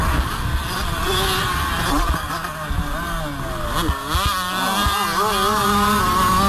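Motocross bike engine heard from on board, held at high revs. Between about two and five seconds in, the revs drop and rise in quick blips, then it pulls steadily again.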